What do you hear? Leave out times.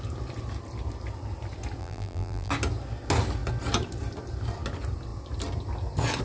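A metal spoon basting stewed chicken in a frying pan, knocking and scraping against the pan now and then.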